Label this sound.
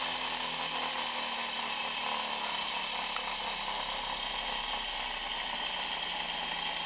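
wood lathe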